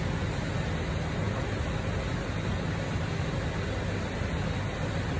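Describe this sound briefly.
A steady low mechanical rumble with an even hiss above it, unchanging in level.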